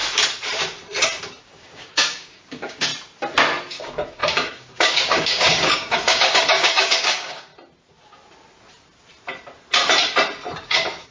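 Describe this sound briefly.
Metal parts and hand tools of a hydraulic strut spring compressor clinking and rattling in bursts as it is assembled, with a few quick dense runs of rattling.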